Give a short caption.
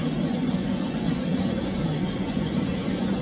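Dog grooming dryer blowing.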